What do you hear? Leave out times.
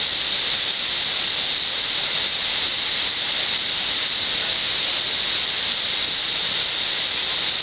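Floodwater pouring from open dam spillway gates into the river below: a loud, steady rush of white water.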